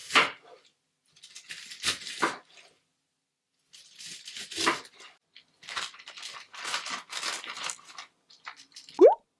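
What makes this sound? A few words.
water tap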